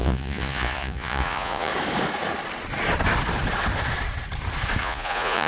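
Skis hissing and scraping over snow in a fast, steep descent, the hiss swelling and easing with each turn, over a heavy low rumble of wind buffeting an action camera's microphone.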